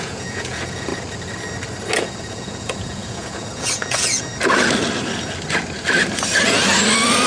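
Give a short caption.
Traxxas E-Maxx electric RC monster truck driving.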